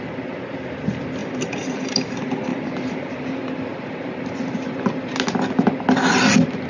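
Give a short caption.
Sliding paper trimmer.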